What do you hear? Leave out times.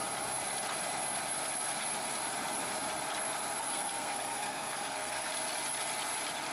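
Fendt 936 Vario tractor's engine working under load as it pulls a six-furrow plough through the soil, growing steadily louder as it approaches.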